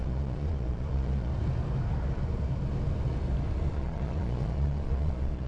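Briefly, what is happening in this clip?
Steady low drone of a lorry's engine and road noise heard from inside the cab while driving.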